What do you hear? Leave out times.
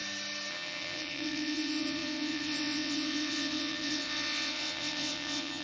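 CNC router spindle cutting grooves into an MDF door panel: a loud, steady whine from the spindle with the hiss of the bit cutting through the board.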